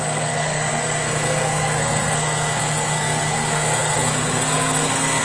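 Laguna wood lathe's motor and spindle running on a replacement variable frequency drive, a steady hum with a thin high whine, getting slightly louder as the speed is turned up towards about 1500 RPM. A new low tone joins about two-thirds of the way through.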